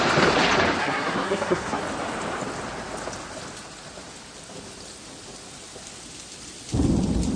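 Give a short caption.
Thunderstorm.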